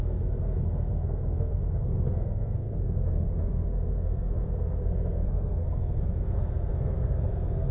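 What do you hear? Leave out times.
Scania R450's 13-litre straight-six diesel engine running steadily at low speed, a constant low rumble heard from inside the cab.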